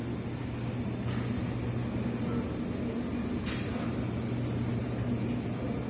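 Steady low machine hum of a supermarket's refrigeration and ventilation, with a couple of brief clicks about three and a half seconds in and near the end.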